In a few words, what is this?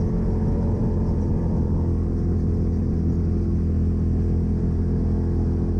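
UTV engine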